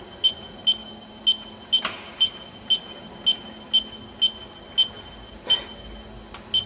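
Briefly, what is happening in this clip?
Haas CNC control keypad beeping: short, identical high beeps, one for each press of Cycle Start as the graphics simulation is stepped through one block at a time in single-block mode.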